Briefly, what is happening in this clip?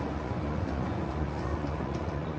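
Busy city street ambience: a steady low rumble of passing vehicles with no single event standing out.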